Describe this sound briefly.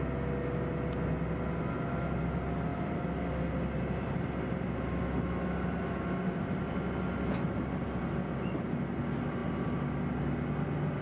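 Diesel engine of a JR Shikoku tilting limited express railcar running under power as the train accelerates away from the station, several tones rising slowly in pitch over a steady low hum, heard from inside the passenger cabin.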